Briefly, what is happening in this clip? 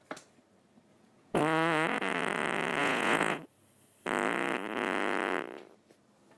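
Human farts.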